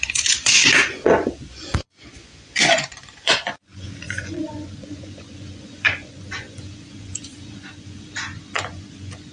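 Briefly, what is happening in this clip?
Small hard plastic toy dollhouse furniture pieces being handled and set down on a wooden surface: a series of sharp clicks and taps.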